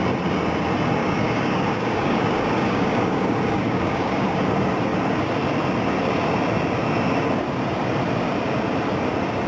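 Cessna 172SP's four-cylinder piston engine and propeller droning steadily, heard inside the cabin together with the rush of airflow.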